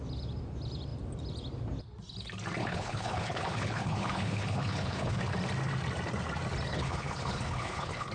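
Liquid iron solution (ferrous sulfate and ammonium sulfate dissolved in water) poured from a bucket into a backpack sprayer tank through its mesh strainer: a steady splashing gush that starts about two and a half seconds in and eases off near the end.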